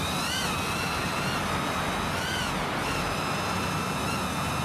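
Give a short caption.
BetaFPV Aquila16 quadcopter flying.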